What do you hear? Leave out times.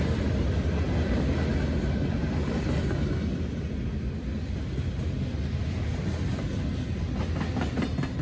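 Freight train cars (covered hoppers, a tank car and boxcars) rolling past at speed.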